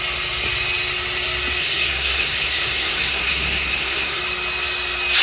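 Upholstery extractor's vacuum motor running steadily with a thin whine, drawing through a clear upholstery tool pressed on a cloth car seat. Near the end a much louder rushing hiss starts suddenly.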